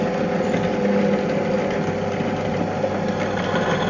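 Bench drill press running with a steady hum as its freshly resharpened bit bores into a 5 mm steel flat bar. The bit is throwing proper chips rather than filings, a sign that the sharpening is right.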